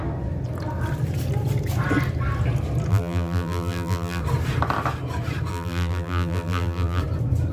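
Wire whisk stirring milk in a nonstick pan, the metal tines scraping and swishing through the liquid as cornstarch is whisked in to thicken a white sauce, over a steady low hum.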